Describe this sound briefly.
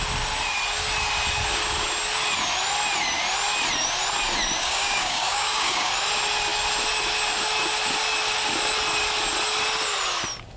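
Power drill mixing cement in a plastic bucket.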